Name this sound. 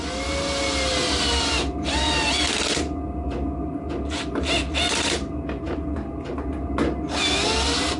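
lathe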